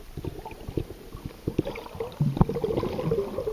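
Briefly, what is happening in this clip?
Muffled underwater sound as the camera is moved through the water.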